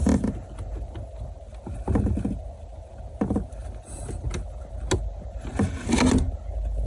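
Handling noise as multimeter test probes are moved and pressed onto blade fuses: scattered light taps and rustles, the loudest a short cluster about five and a half seconds in, over a faint low hum.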